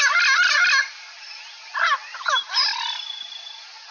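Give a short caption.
Turquoise-fronted amazon parrot calling in bursts of rapid, chattering notes: a short burst early.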